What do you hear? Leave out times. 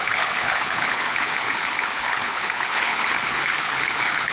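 Large theatre audience applauding.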